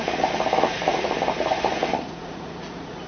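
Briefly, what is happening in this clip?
Hookah water bubbling rapidly in the base as a long draw is pulled through the hose.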